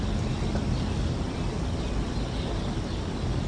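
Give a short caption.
Steady outdoor ambience picked up by an open-air nest camera microphone: a low rumble with a light hiss, and faint high calls of distant birds.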